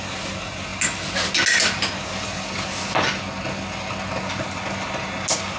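Metal clothes hangers clicking and clinking against a clothes rail as a garment is hung up: a few separate clicks, the loudest about one and a half seconds in, over a faint steady hum.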